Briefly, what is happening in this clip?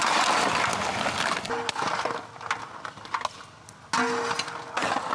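Crabs in masala cooking in a large pot: a steady hiss.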